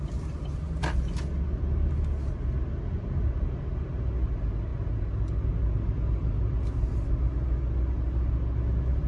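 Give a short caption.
Road and engine noise inside a moving car.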